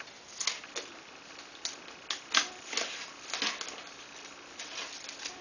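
Electrical tape being unwrapped and peeled off a plastic fan-and-PVC-pipe assembly, in short irregular crackles and clicks.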